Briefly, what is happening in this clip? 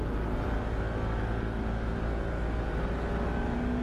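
Paramotor engine and propeller running steadily at cruise in flight.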